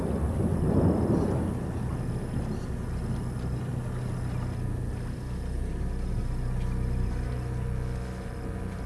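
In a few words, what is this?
thunder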